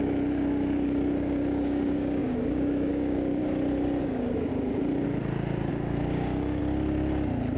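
Coleman CT200U mini bike's small single-cylinder four-stroke engine running at steady high revs under way, with brief dips in engine speed about two and a half and four and a half seconds in.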